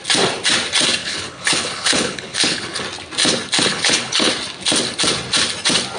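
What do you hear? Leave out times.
Cleaver chopping spring onions on a cutting board.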